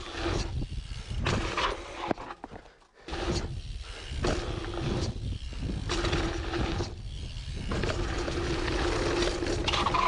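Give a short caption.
Octane One Void hardtail dirt jump bike ridden fast down a dirt jump line: tyres rumbling on packed dirt and wind buffeting the mic, with a faint steady hum that comes and goes.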